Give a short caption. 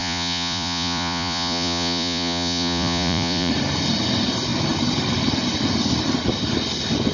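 Eurocopter EC135 air ambulance helicopter running on the ground with its main rotor turning: a steady high turbine whine over a fast rotor beat.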